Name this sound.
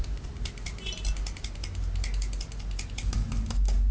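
flour sifter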